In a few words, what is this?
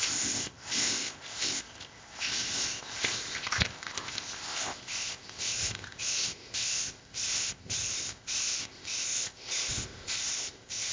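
spray paint can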